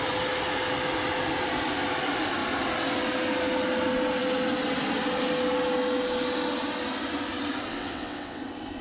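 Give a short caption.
Radio-controlled scale MD 600N helicopter flying, with a steady high whine from its drive and rotor.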